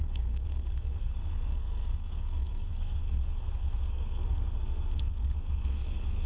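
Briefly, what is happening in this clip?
Motorcycle cruising steadily on the open road: a loud, steady low wind rumble on the microphone over the engine's drone.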